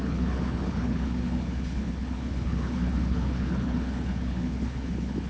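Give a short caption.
A steady low rumble with a few faint clicks.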